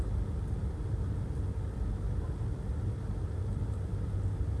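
Steady low rumble with a faint steady hum, unchanging throughout, with no speech.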